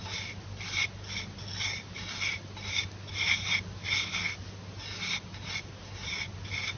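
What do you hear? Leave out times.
Fingers rubbing and sweeping a dry ground-spice mix across a ceramic plate.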